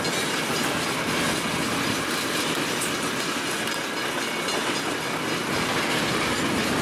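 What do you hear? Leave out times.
Freight train of tank cars rolling past.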